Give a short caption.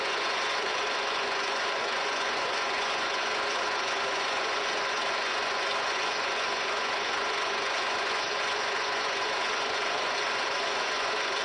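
Drill press running steadily with a bronze valve guide spinning in its chuck, an abrasive strip held against it by hand to sand the oversize guide down to size.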